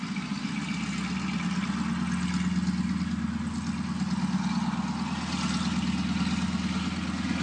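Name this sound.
aircraft engine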